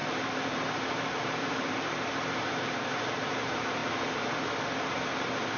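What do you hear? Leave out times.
Toyota 2GR-FE 3.5-litre V6 in a 2010 Camry with 161,500 miles, idling steadily while warming up after a cold start: an even hum with a steady hiss and no knocks or changes in speed.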